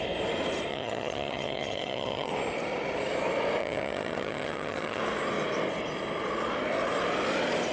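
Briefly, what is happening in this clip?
Radio-controlled construction models, a wheel loader and a tractor, run steadily while working a pile of soil.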